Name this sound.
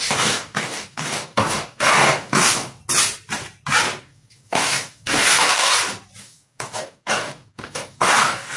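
putty knife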